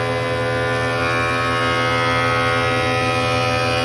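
Benchtop thickness planer running steadily with a constant motor hum and whine while it planes a rough-sawn white oak board fed through it.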